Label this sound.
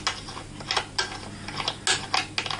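sewing machine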